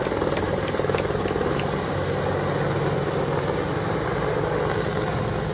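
Helicopter in flight: a steady, rapid rotor beat over the drone of its engine.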